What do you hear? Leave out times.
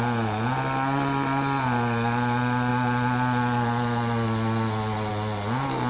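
Chainsaw running at full throttle as it cuts through a palmyra palm trunk, its pitch dipping again and again as the chain bogs in the wood.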